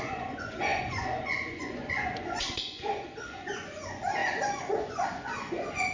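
Beagle puppies whimpering and yipping, many short high-pitched calls one after another, with one sharp knock about two and a half seconds in.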